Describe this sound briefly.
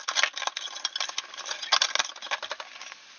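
Screwdriver turning small screws into the metal chassis of an RV 671 aircraft navigation receiver during reassembly: an irregular run of small metallic clicks, scrapes and clinks, with no long pauses.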